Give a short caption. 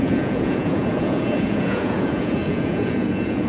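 Freight train of autorack cars rolling past.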